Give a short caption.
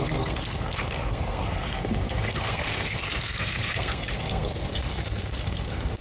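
Shallow muddy water splashing, sloshing and trickling as a woven basket is scooped through a drained puddle and water pours back out of it, with many small wet splashes and clicks.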